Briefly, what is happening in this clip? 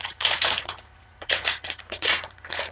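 Plastic wrapper of a Magic: The Gathering booster pack crinkling and tearing as it is opened, in a run of short, sharp rustles.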